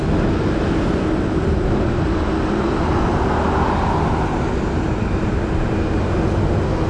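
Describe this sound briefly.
Steady rumble of heavy city road traffic heard from a moving electric scooter, with wind noise on the microphone.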